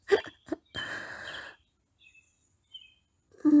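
A woman's short, hiccup-like giggles, then a brief rush of breathy noise, faint high bird chirps, and a long drawn-out 'oh' starting near the end.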